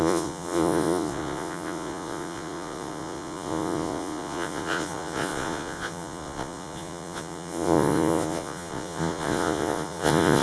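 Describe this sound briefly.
Bumblebee buzzing as it flies among and works the flowers, a low wavering hum. It comes and goes in bouts.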